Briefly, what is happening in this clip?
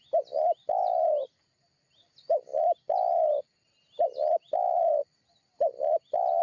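A dove cooing.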